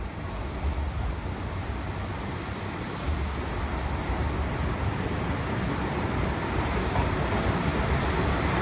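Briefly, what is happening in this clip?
A commuter train moving past along a station platform.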